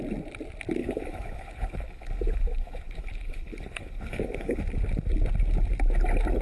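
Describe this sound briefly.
Sea water at the surface.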